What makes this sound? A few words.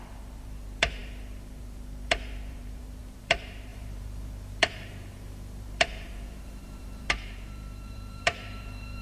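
metronome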